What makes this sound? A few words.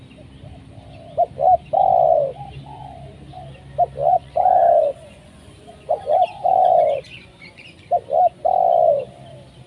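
dove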